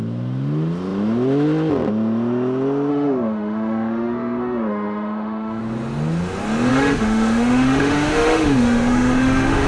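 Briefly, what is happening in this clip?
BMW G87 M2's S58 3-litre twin-turbocharged straight-six accelerating hard. The engine note climbs and drops back again and again as it shifts up through the gears, with a few short stretches of steady pull between.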